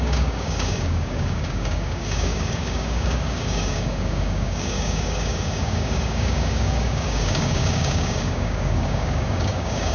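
Scania N230UD Optare Olympus double-decker bus under way: a steady low engine and road rumble, with patches of higher hiss coming and going.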